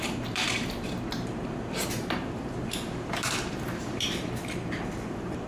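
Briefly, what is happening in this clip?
A plastic spoon scraping and clicking against a plate as the last food is gathered and eaten, a handful of short scrapes.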